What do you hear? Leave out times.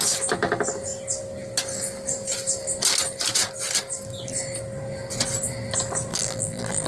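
A fork clicking and scraping against aluminium foil and fish as vegetable stuffing is pressed into a snapper.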